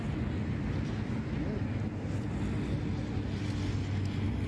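Steady low hum of a running vehicle engine, holding an even pitch without revving.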